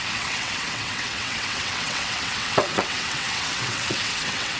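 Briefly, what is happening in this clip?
Chicken and masala paste sizzling steadily in hot oil in a steel wok over charcoal as it is stirred with a wooden spatula.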